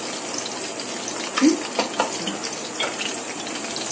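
Whole spices (cinnamon, bay leaf and cloves) sizzling steadily in hot oil in a wok, with scattered clicks of a wooden spatula scraping against the pan as they are stirred. This is the first frying of the whole spices in the oil to release their aroma.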